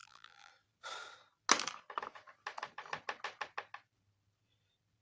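A printed circuit board and multimeter test leads being handled: two brief scrapes, a sharp knock, then a quick run of about a dozen light clicks, roughly six a second.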